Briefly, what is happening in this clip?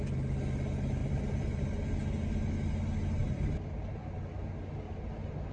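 Truck engine running steadily while on the road.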